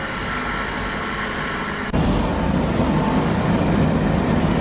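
Belt polishing spindle running, its abrasive belt sanding a copper-plated steel bumper that is held gently against it, with a steady, even noise. There is a momentary break about two seconds in.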